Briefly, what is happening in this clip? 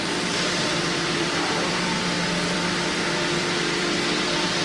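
CNC router's electric spindle running steadily: a whine of several steady tones over a broad machine hiss.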